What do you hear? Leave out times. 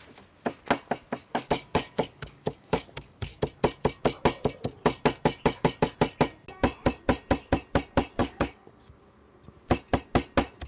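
Cleaver chopping garlic and red chilies on a round wooden chopping block.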